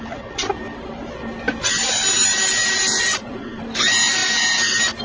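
Cordless drill running a wire wheel brush to clean the exhaust pipe, in three bursts of a second or so each. Each burst is a steady high whine mixed with hiss.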